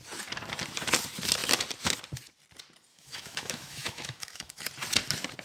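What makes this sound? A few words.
book pages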